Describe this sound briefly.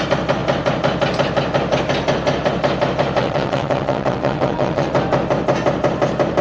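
Demolition machinery at work.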